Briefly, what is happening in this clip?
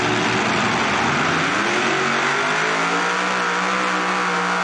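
Multi-engine super modified pulling tractor under full power.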